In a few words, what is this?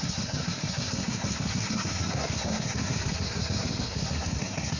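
motorcycle engine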